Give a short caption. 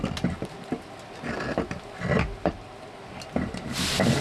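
A metal pan being set down and shifted on the top of a burning Swedish-torch log stove.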